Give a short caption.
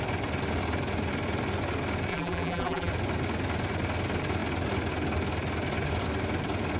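An engine idling steadily, with a heavy low hum and no change in speed.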